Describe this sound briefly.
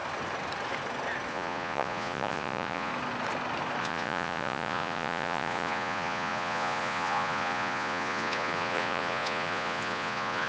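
Airport apron ambience: steady engine noise from aircraft and ground vehicles, with faint voices of people nearby.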